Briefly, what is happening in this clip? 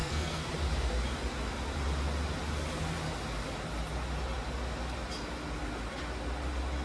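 Hong Kong double-decker tram with VVVF drive running along street track, heard aboard.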